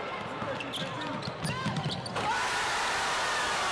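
Basketball being dribbled on a hardwood gym floor, with players' voices around it. About two and a half seconds in, a loud, dense crowd-like wash takes over.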